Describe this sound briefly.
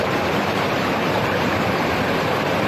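Shallow, fast-flowing stream running steadily.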